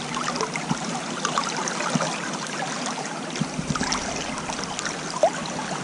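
Steady rush of a shallow river flowing over riffles, with a few faint clicks scattered through it.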